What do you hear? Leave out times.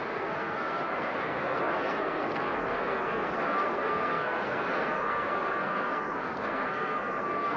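Steady engine noise of a tractor-mounted mist sprayer spraying rubber trees against downy mildew, with a faint high whine that wavers slightly in pitch.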